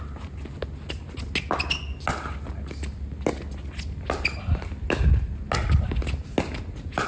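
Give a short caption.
A pickleball rally: sharp pops of paddles hitting the hollow plastic ball, a dozen or so at irregular spacing, with the ball bouncing on the hard court.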